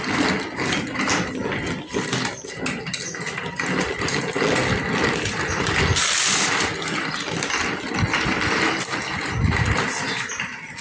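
Plastic baby walker pushed over a rough concrete floor, its small wheels rolling and rattling continuously with many scattered clicks and knocks. A brief louder hiss comes about six and a half seconds in.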